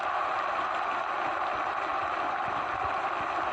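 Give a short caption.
Ice hockey arena crowd: many voices blend into a steady din.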